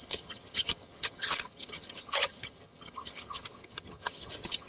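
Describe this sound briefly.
A knife cutting and scraping a whole catla fish, giving irregular crunching clicks.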